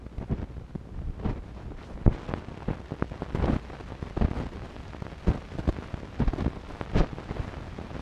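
Crackle and irregular sharp pops from dust and scratches on a 16mm film print's soundtrack, over a faint hiss and a steady low hum.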